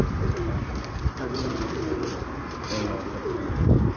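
Domestic pigeons cooing, a low wavering coo through the middle, with a low thump near the end.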